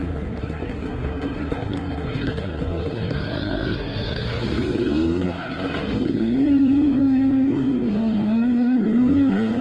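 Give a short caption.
Dirt bike engine running close by, its pitch rising and falling again and again as the throttle is opened and closed.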